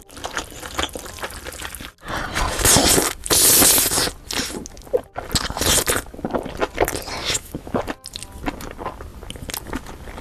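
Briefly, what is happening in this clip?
Close-miked mukbang eating sounds: thick chili sauce squeezed from a pouch onto cold noodles, wet noodles mixed with chopsticks, and chewing.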